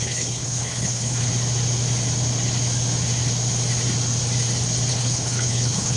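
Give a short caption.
Evening chorus of crickets and other night insects, a steady high-pitched trilling, over a continuous low hum.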